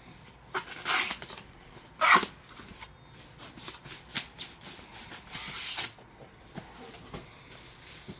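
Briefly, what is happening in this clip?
Cardboard packaging handled and opened by hand.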